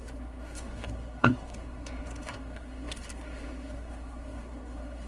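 Trading cards being handled and flipped through: soft ticks and rustles, with one sharper click about one and a half seconds in, over a faint steady hum.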